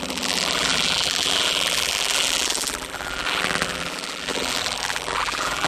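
Dry leaf litter and twigs rustling and crackling as someone pushes through dense undergrowth, in bursts about one and two seconds in.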